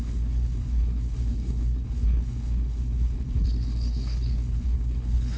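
Steady low rumble and hum of room background noise, with no speech.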